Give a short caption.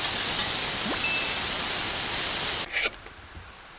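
Dumplings frying in hot oil in a pan, sizzling with a loud, steady hiss.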